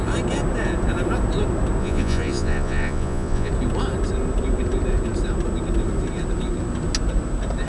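Road and tyre noise with engine rumble heard inside a moving car's cabin, with a thin steady high whine above it.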